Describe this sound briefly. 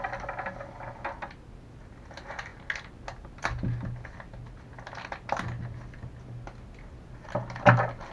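Small hard parts of Traxxas Revo shock absorbers clicking and rattling as they are handled and fitted together by hand. The sound comes in several short bursts of clatter with a few sharp clicks.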